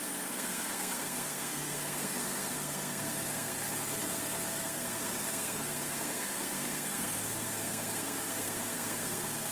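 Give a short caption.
Hegner belt sander and its dust extractor running together, a steady machine noise as a clamped stack of wood samples is sanded on the moving belt.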